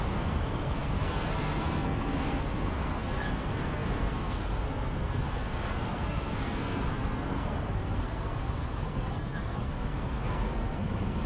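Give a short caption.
Steady engine and road noise from riding a motorcycle in slow city traffic, with other motorcycles and cars running close by.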